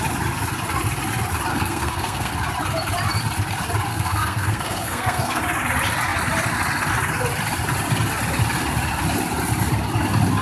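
Street traffic with a vehicle engine idling close by: a steady low rumble.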